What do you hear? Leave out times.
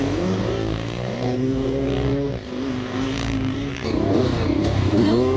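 250cc dirt bike engine at full throttle, climbing in pitch and dropping back again and again through the gears.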